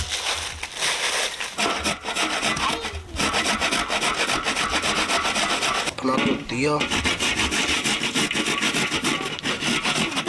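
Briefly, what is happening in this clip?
Carrots being grated on a stainless-steel box grater.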